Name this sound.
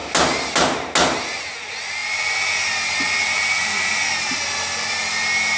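drill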